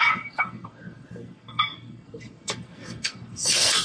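Scattered light clicks and small knocks of things being handled, with a short hiss-like rush near the end.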